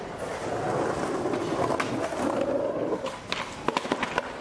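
Skateboard wheels rolling on concrete, then several sharp clacks as the board hits the ground and the skater bails off it and runs out.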